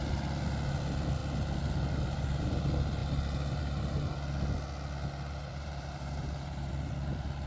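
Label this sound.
tractor engine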